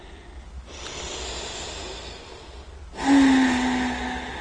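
A woman's deep breathing close to the microphone: a long, soft breath drawn in from about a second in, then a louder exhale with a low hum of voice, like a sigh, falling slightly in pitch.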